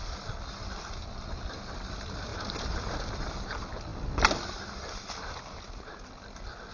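Mountain bike rolling down a dirt singletrack: a steady low rumble and rattle of the tyres and bike over the trail, with wind on the microphone. There is one sharp knock about four seconds in.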